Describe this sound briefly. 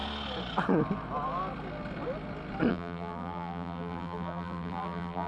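A small engine idling steadily, with a few short bits of men's voices over it.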